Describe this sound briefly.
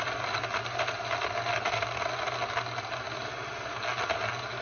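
Simplus ice-crushing blender running steadily, its motor and blades churning a thick orange drink in the jug.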